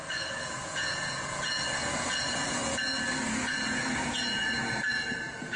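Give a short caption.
Amtrak ACS-64 electric locomotive arriving at a station.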